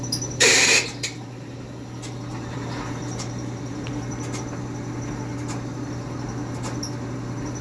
Sound effects > Objects / House appliances
Belt going out on a maytag clothes dryer that I am certain belongs to satan. Dry, no effects or filter. Recorded with a samsung phone. May gawd have mercy on your soul. Squealing squeaking shrieking squalling cat scream banshee clothes dryer.